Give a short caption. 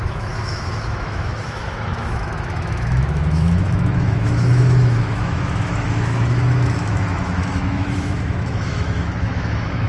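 Road traffic on a multi-lane road, a steady hum of tyres and engines.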